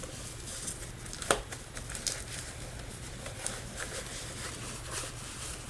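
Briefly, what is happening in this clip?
Handling noise from unpacking: foam and plastic packing crinkling and rustling as a plastic model base is lifted and shifted, with a couple of sharp clicks of plastic against the desk, over a steady low hum.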